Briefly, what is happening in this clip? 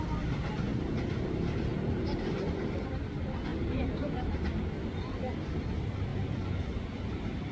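JR 205-series electric commuter trains moving through the station, a steady loud rumble with wheels clattering over the rail joints. Early on, the motors of the train pulling out give a whine that climbs in pitch as it gathers speed.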